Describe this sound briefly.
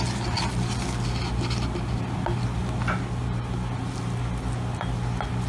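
Small handling sounds of gloved hands working a plastic ink bottle against a glass ornament: soft rustles and a few light clicks and taps, over a steady low hum.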